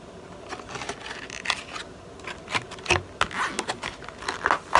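Clear plastic display case and small serum bottles being handled: scattered rustling and light clicks, with two sharp clicks near the end.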